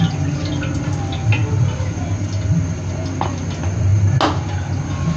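Small kitchen handling sounds at the stove: soft knocks and clicks, with one sharp click about four seconds in, over a low steady hum. The pour of cooking oil into a large aluminium pot ends as the sounds begin.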